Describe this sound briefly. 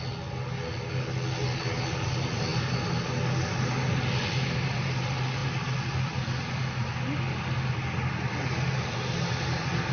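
ATR 72 turboprop engines and propellers running as the aircraft lines up and begins its takeoff roll: a steady low propeller hum under a broad rushing noise.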